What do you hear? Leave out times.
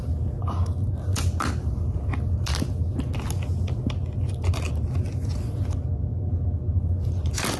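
Plastic action figures handled and knocked together, giving scattered sharp clicks and clacks with a few louder knocks.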